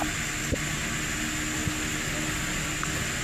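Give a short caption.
A football kicked off a tee.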